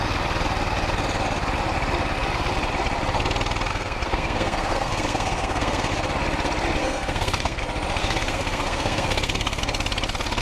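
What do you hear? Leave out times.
Coleman BT200X mini bike's single-cylinder four-stroke engine running steadily while riding, with wind rushing over the microphone.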